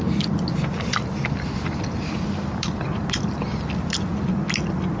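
A person chewing a mouthful of firm, crisp strands from seafood congee, which he guesses are sliced jellyfish: a handful of faint, sharp, crunchy clicks from the mouth, spread over several seconds, over a low steady background hum.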